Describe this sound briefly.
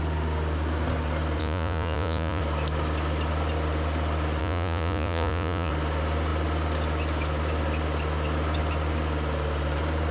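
Kubota KH-040 mini excavator's diesel engine running steadily as it works, with branches crackling and snapping in the bucket and thumb.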